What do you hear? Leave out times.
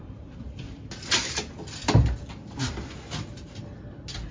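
A steel tape measure being pulled out and held across a ceiling opening: scattered light clicks and knocks of the tape and hands.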